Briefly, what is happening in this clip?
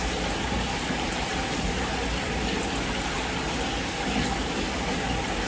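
Aquarium filter running: a steady rush of bubbling, gushing water that does not change.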